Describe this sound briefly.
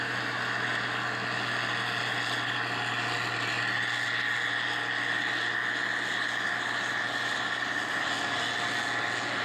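Combine harvester running as it harvests, a steady engine drone with a high whine over it. It grows fainter as the machine moves away and louder again as it comes back.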